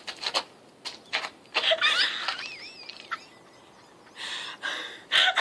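Girls laughing: breathy bursts and a few high-pitched squeals, a short lull in the middle, then loud high-pitched laughter returning near the end.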